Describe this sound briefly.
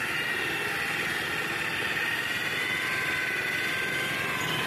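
Electric angle grinder with a foam polishing pad running steadily as it buffs polish on a plastic headlight lens.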